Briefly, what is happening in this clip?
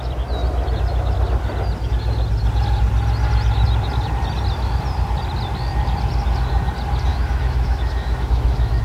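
Wind rumbling on the microphone, with birds chirping steadily throughout.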